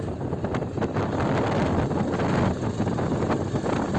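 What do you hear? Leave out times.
Wind buffeting the microphone of a camera on a moving motorcycle, with the Yezdi Adventure's single-cylinder engine running underneath at low road speed. The sound is a loud, steady, gusty rush.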